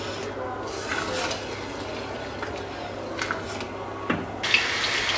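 Wooden spatula stirring thick sauce in a steel saucepan, with a few light scrapes and knocks against the pan. About four and a half seconds in, a steady sizzle of hot frying oil cuts in suddenly.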